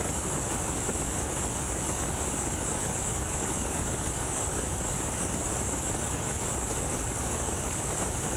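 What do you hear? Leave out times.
Boeing Stearman biplane's radial engine and propeller running steadily in flight, mixed with wind rushing past the open cockpit.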